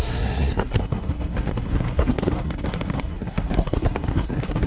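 Inside the cabin of a small jump plane in flight: the engine's steady low drone and the rush of air, with irregular crackling wind buffeting on the microphone.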